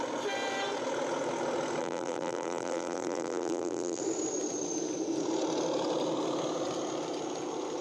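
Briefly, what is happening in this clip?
Model Class 31 diesel locomotive's ESU Hifi sound decoder playing the loco's diesel engine running steadily through its small onboard speaker.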